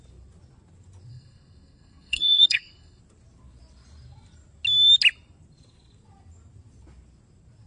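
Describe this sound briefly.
Tailorbird (prenjak) calling over and over.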